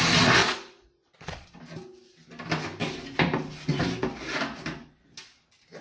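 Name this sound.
power drill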